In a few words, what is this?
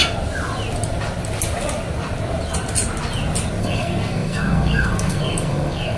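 animal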